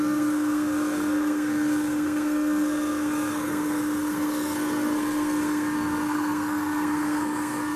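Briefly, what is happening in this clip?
CNC router spindle running steadily as its bit carves a 3D relief into Precision Board Plus high-density urethane foam. It makes a steady tone over a rushing noise.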